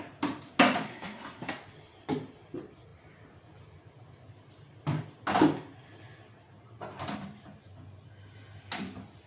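Irregular knocks and taps of hands handling a plate and its garnish on a tabletop. A quick cluster of knocks comes in the first three seconds, then scattered single knocks and pairs later on.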